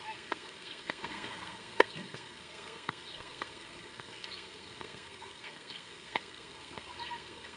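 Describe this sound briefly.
Tennis balls being struck by rackets and bouncing on a hard court during a rally.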